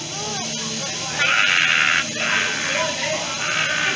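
Hot teppanyaki griddle hissing as liquid hits the steel and flashes to steam: a loud burst of sizzling about one and a half seconds in, lasting under a second, and a weaker one near the end, over people's voices.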